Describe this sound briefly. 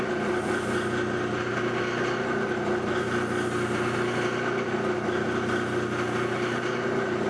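Polishing machine running steadily with a hum, its greaseless-compound wheel spinning while a pocket knife's celluloid handle is worked against it to take out sanding scratches and round the edges.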